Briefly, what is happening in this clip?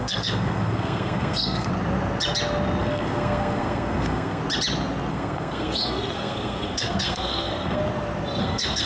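Indian house sparrow chirping.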